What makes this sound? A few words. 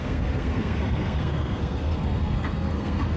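truck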